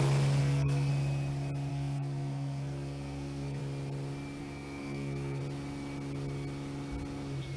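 Single-turbo VQ35DE V6 of an Infiniti G35 running on the dyno, held at a steady engine speed for about eight seconds, then its revs drop near the end. A faint high whistle sits above it, slowly falling in pitch.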